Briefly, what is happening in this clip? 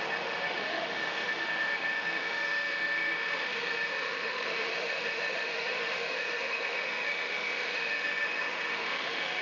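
Military jet engines running at taxi idle: a steady rushing noise with high, unchanging whistling tones.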